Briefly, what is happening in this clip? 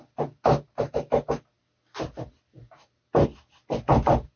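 Chalk being stroked and dabbed onto drawing paper: about fifteen short, scratchy strokes, irregularly spaced and separated by brief silences.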